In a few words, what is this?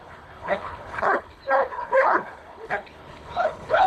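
dog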